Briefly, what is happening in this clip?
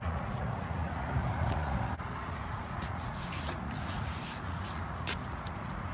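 Steady rustling and rubbing noise close on the phone microphone, with a few faint clicks, while a western saddle is handled on a horse.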